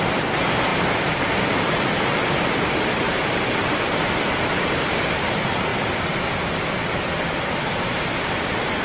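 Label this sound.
rain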